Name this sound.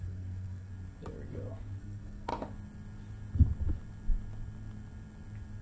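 beer pouring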